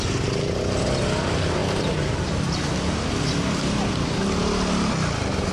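Vehicle engines running steadily in street traffic, with faint voices of people in the background.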